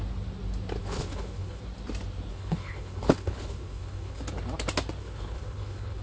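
A few scattered sharp clicks and light knocks, the loudest about three seconds in and a quick run of clicks a second and a half later, over a steady low hum.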